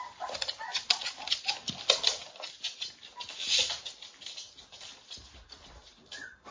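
Pembroke Welsh Corgi puppies giving short, high squeaks, with a run of light clicks of dog claws on the wooden floor and a brief rustle about three and a half seconds in.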